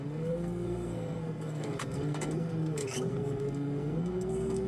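Hydraulic car crusher running under load as its lid presses down on a pickup truck, the machine's hum wavering up and down in pitch and settling steady near the end. A few sharp cracks of crumpling metal come about two and three seconds in.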